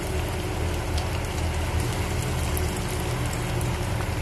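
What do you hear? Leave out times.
Hot oil sizzling and crackling steadily as breaded potato-cheese balls deep-fry in a wok, with fine pops throughout and a low hum underneath.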